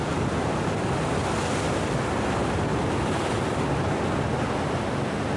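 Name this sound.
ocean waves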